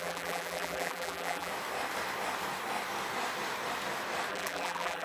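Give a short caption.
Model train running on the layout's track: a steady rumble of wheels and motor.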